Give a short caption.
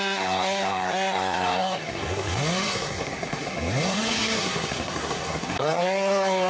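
Two-stroke chainsaws, a Stihl among them, cutting through fallen tree trunks and limbs. The engine note climbs to a steady high pitch under throttle and drops back again, many times over.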